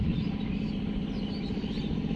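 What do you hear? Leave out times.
A steady low motor hum with several pitched tones runs throughout, with faint bird chirps.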